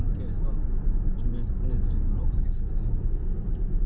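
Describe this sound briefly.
Steady low rumble of a car's engine and tyres heard from inside the moving car, with a voice talking faintly at times over it.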